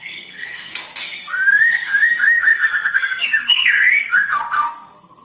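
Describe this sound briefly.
White-rumped shama singing.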